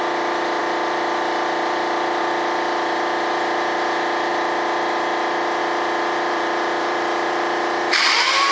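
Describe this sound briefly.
Orbital sander running on a fiberglassed model rudder, a loud whine with a slightly wavering pitch.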